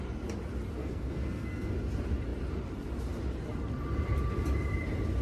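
R160A subway train standing at an elevated station platform: a steady low rumble from the idling train, with a faint steady whine that drops out and comes back about three and a half seconds in, and a few sharp clicks.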